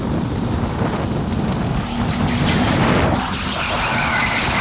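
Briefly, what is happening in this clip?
Electric go-kart at speed.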